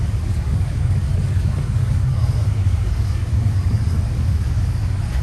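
A car engine running steadily close by, a deep, even rumble.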